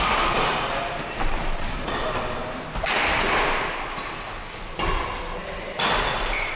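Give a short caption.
Badminton rackets striking a shuttlecock in a rally.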